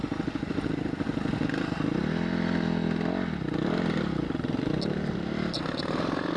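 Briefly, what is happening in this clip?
Off-road motorcycle engine running at varying revs on a rough gravel trail, its pitch rising and falling as the throttle opens and closes, with stones clattering and ticking against the bike.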